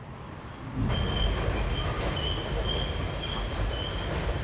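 Elevated subway train passing: a loud rumble that sets in suddenly about a second in, with high steel-wheel squeal coming and going over it.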